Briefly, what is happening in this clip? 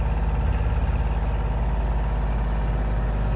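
Kubota L2501 compact tractor's diesel engine running steadily under load, driving a rear-mounted 68-inch MK Martin Meteor PTO snowblower that is throwing deep snow.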